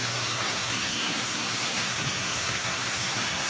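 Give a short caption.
Heavy rain pouring steadily onto a flooded road, a dense even hiss, with traffic running through the standing water.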